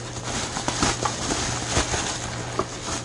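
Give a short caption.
Plastic bubble-wrap packaging crinkling and rustling as hand-held kitchen-tool parts are packed into it.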